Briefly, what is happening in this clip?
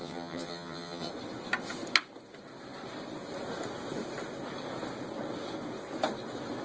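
Steady, faint background noise with a few small clicks from jumper-wire clips and meter leads being handled on a relay's terminals.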